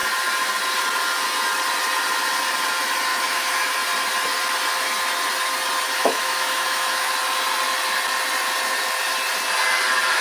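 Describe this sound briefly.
Large horizontal band sawmill running its blade through a big squared timber block, a steady hiss with a high whine.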